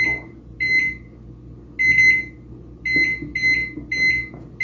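Microwave oven keypad beeping as its buttons are pressed to set the cooking time: about eight short, high single beeps, spaced irregularly and coming faster in the second half.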